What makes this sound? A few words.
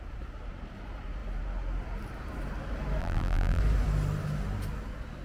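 car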